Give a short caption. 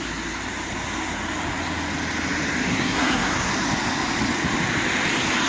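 Road traffic on a bridge.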